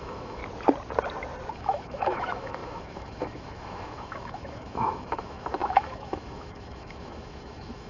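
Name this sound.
fish splash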